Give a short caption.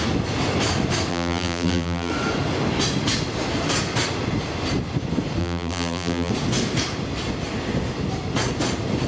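Freight train of container flat wagons rolling past as it pulls out of the station, with a steady rumble and many irregular sharp clacks of wheels passing over rail joints and points.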